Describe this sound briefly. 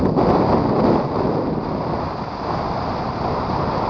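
Strong wind rushing over the microphone of a paraglider flying fast downwind in rough air, buffeting and surging up and down with a few short dips.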